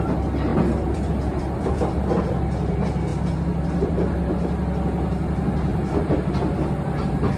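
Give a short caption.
Diesel railcar running, heard from inside the passenger car: a steady engine drone with wheels clicking over the rail joints.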